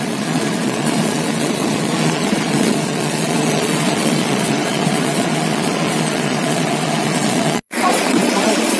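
Steady running noise of a car, even and unchanging. It cuts off abruptly about seven and a half seconds in, and a few sharp clicks follow about a second apart.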